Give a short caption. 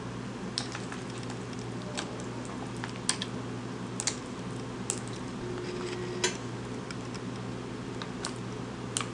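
Steel pan of soup on a portable burner: a steady low hum with scattered sharp clicks and small pops, and a metal spoon clinking against the pan as chili oil is added.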